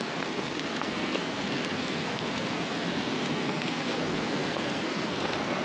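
Steady rain falling, with scattered individual drops ticking on nearby surfaces.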